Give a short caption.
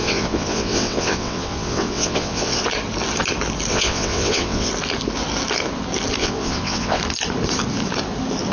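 Close-miked chewing of sushi rolls: wet mouth sounds with many scattered sharp clicks and bites.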